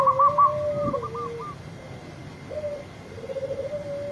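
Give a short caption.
Zebra doves (perkutut) cooing over and over: bursts of quick, rattling staccato notes alternating with lower, drawn-out rolling coos.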